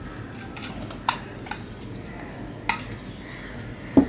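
Stainless steel bowl and plate clinking as food is tipped from the bowl onto the plate: sharp metallic taps about a second and about three seconds in, then a louder ringing clunk near the end as a steel bowl is set down.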